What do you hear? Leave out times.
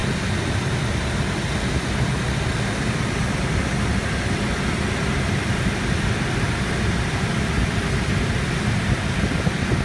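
Cessna 172's piston engine and propeller droning steadily, heard inside the cockpit along with air rushing past, during the descent to land.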